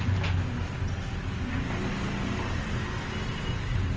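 A steady low rumble of background noise, with faint rustles of paper as the pages of a booklet are handled.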